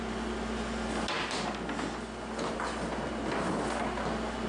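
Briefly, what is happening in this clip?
Scattered knocks and clicks as a cordless phone's charging cradle and its cord are handled and set up on a wooden countertop, over a steady low hum.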